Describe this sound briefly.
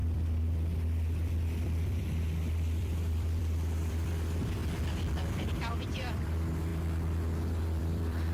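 Boat's outboard motor running steadily at speed, a loud, even low drone under way.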